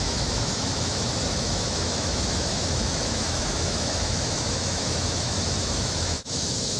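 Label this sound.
cicadas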